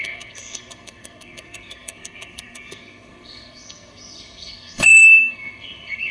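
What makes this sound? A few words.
bird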